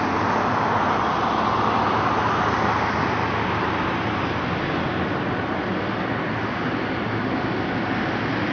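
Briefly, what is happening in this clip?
Boeing 747-8 Freighter's four GEnx-2B turbofan engines at takeoff thrust: a loud, steady jet rush through the takeoff roll and climb-out.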